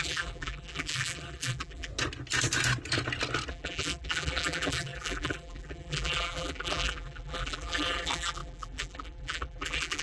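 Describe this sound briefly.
Plastic Tobot transforming car-robot toy being transformed by hand: irregular clicks, snaps and rattles of plastic parts folding and locking into place.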